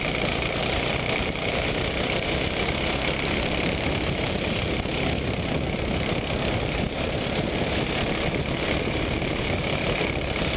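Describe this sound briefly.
Racing kart's engine running hard through a lap, heard from the onboard camera as a loud, steady drone with no pauses.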